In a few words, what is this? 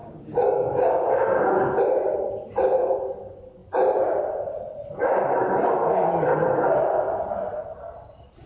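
dogs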